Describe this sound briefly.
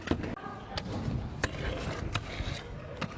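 Stunt scooter wheels rolling on a concrete skatepark floor, broken by several sharp clacks as the scooter's deck and wheels hit the ramps and a metal rail.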